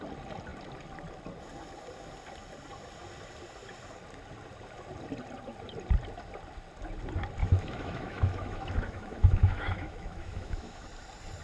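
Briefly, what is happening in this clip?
Scuba diver's exhaled bubbles from a regulator, heard underwater through a camera housing.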